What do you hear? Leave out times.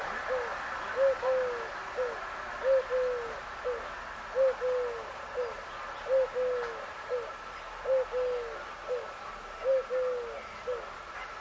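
A dove cooing.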